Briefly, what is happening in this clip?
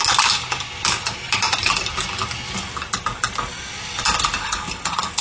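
K'nex ball machine running: plastic balls clattering and clicking along the plastic track and pieces in a dense, irregular rattle.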